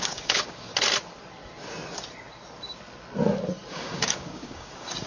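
Lion snarling in a run of short, harsh bursts during a fight with a Cape buffalo, then a deeper growl about three and a half seconds in.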